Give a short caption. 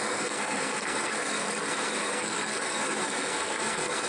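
Cordless drill driving a Malt Muncher grain mill, its rollers crushing grain as the hopper empties.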